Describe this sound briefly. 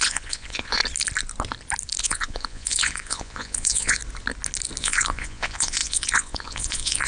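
ASMR mouth sounds.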